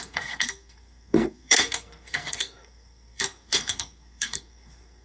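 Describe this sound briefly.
A clothes hanger clicking and clattering against metal in short, irregular clusters of sharp knocks, with brief silent gaps between them.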